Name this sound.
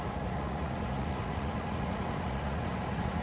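freight train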